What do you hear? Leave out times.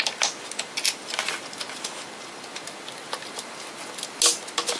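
Irregular clicks and clatter of hard plastic and metal engine parts handled and pressed into place by hand: a fuel rail with its injectors and a plastic wiring-harness tray going back onto an inline-six's intake side.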